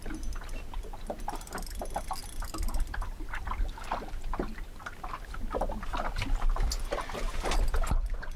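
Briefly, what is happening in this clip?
Water splashing and knocking around a small boat.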